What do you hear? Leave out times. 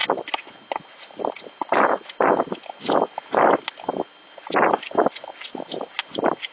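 Steel screwdriver bits clicking and tapping as they are pushed one after another into the plastic slots of a DeWalt bit case.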